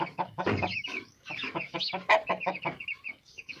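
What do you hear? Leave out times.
Chickens clucking in repeated runs of quick, short pulses, with chicks peeping in a steady high twitter.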